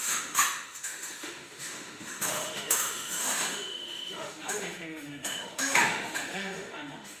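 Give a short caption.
Épée blades clashing and clicking against each other again and again as two fencers exchange actions.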